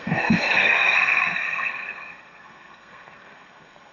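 A woman exhaling slowly through her mouth, one long breathy out-breath of about two seconds that fades away, followed by near silence.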